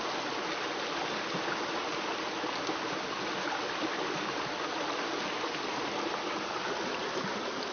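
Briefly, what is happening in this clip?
Shallow rocky stream rushing and splashing over stones in a steady wash of water noise.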